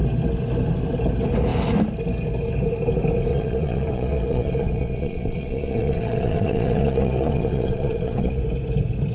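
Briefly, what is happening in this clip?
Steady hum and low rumble of an aquarium filter pump, with water wash, heard muffled by an action camera submerged in the tank.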